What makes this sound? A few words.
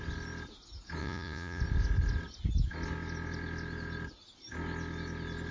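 hair dryer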